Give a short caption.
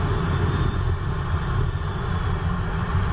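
Steady rumble of jet engines and rushing air heard inside the cockpit of a two-seat RAF Eurofighter Typhoon in low-level flight.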